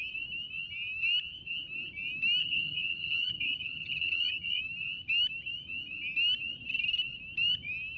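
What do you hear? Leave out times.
Dense chorus of spring peepers: many overlapping short, high, rising peeps from calling males, unbroken, with a faint low rumble underneath.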